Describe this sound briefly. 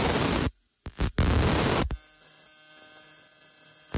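TIG welding arc on mild steel from an AHP AlphaTIG 201X.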